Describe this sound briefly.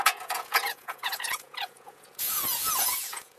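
Electric angle grinder with a thin cut-off wheel cutting sheet-steel wheel-well panel in short stop-start bursts, the wheel squealing with a wavering pitch as it bites the metal.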